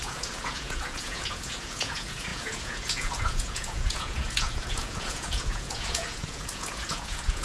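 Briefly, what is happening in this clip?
Steady rain, with many separate drops landing close by.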